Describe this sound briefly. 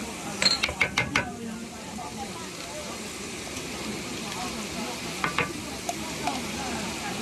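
Chili and shrimp-paste sauce sizzling in hot oil in a large wok while a wooden spatula stirs and scrapes it, with scattered sharp clicks and taps from the utensils against the pan, bunched in short runs.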